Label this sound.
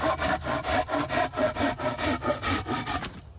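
hand saw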